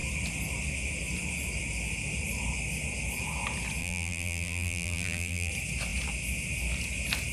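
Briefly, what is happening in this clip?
Steady chorus of night insects, a continuous high-pitched trill typical of crickets, with a few faint clicks of movement in the grass.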